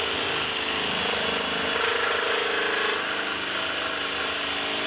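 Cordless drill driving a reciprocating saw attachment, its fine-tooth blade sawing through PVC pipe. The saw runs steadily throughout, then stops abruptly at the end as the cut is finished.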